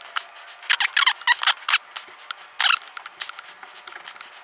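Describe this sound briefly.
Apple Pencil tip scratching and tapping on an iPad's glass screen in short strokes.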